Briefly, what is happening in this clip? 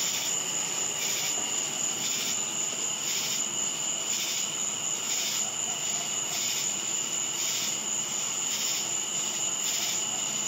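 Night insects chirping.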